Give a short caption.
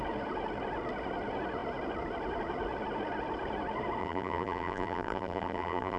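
Electric drive of a three-motor tracked RC snowcat running steadily as it crawls through deep snow, a motor and gear whine over track and snow noise, heard up close from a camera on the vehicle.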